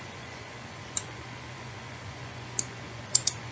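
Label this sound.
computer keyboard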